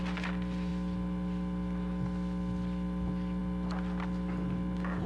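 Steady electrical mains hum on the meeting-room microphone system, with a few faint rustles and clicks of paper being handled near the start and again about four to five seconds in.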